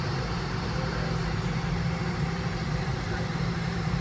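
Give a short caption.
Steady low hum of a Boeing 717's Rolls-Royce BR715 turbofan engines at idle on the ground, heard inside the cabin, with a constant low drone under an even rush of noise.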